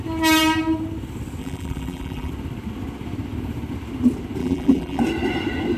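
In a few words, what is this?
train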